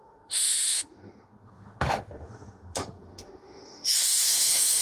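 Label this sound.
compressed air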